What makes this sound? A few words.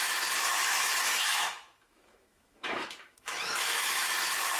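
power drill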